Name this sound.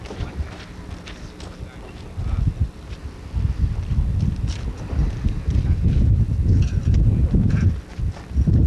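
wind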